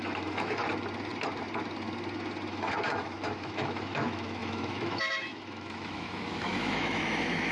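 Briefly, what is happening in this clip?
Diesel engines of a Hitachi excavator and a Massey Ferguson tractor running together.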